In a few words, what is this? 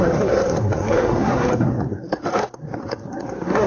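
skateboard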